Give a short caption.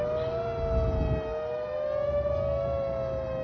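Several sirens wailing at once.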